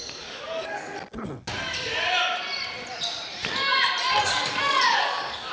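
A basketball being dribbled on a hardwood gym floor during live play, with scattered players' and spectators' voices echoing in the hall.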